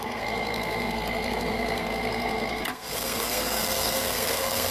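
Millermatic 130 MIG welder powered up, its cooling fan humming steadily; about three seconds in the newly replaced contactor clacks in and the wire-feed motor spins up, turning the drive roll with a rising whine.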